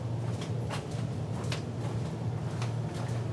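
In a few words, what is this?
footsteps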